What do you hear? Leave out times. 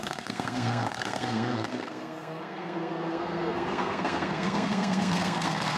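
Mitsubishi Lancer Evolution rally car's turbocharged four-cylinder engine at full throttle as it slides through a tight bend, tyres scrabbling and spraying gravel.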